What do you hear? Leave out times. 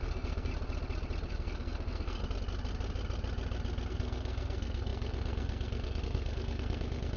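Caterpillar D11 bulldozer's turbocharged diesel running loud through temporary straight pipes, with no mufflers. The revs climb slowly with a rising turbo whistle.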